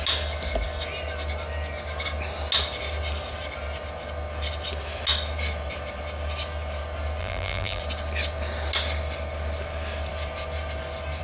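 A steel rod snapping onto and scraping across the permanent magnets of an Agni motor as it is worked around the magnet ring to test their strength: four sharp metallic clicks a few seconds apart, with light scratching and faint ticks between them.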